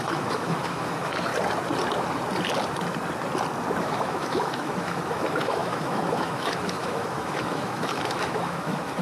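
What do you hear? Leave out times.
Small lake waves lapping and splashing against rocks and a concrete shore wall: a steady wash broken by many small irregular slaps.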